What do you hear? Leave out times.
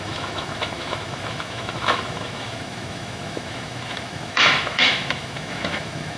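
Handling sounds from unpacking a Boya BY-M1 lavalier microphone: the pouch and the mic with its cable are handled and set down on a table.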